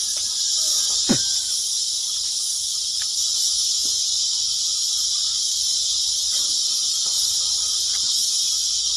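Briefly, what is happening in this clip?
A steady, high-pitched insect chorus drones throughout.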